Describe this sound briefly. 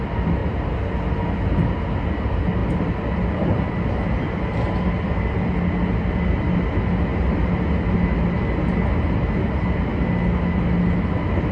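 Meitetsu 2200-series electric train heard from the cab: the traction motors' whine, several tones together, slowly rises in pitch and grows louder as the train gathers speed, over a steady wheel-and-rail rumble.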